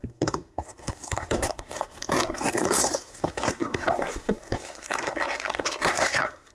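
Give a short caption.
A sealed trading-card hobby box being torn open.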